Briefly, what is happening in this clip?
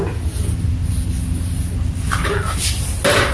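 A spray bottle squirting water onto the headlight several times in quick succession.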